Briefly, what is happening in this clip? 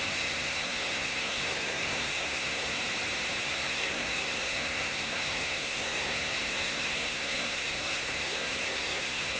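Lockheed Martin F-35's single Pratt & Whitney F135 turbofan running at low taxi power: a steady, loud rush with a high-pitched whine over it.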